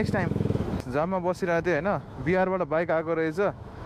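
A motorcycle engine running, its steady firing pulses loudest in the first second, then a voice talking over it for most of the rest.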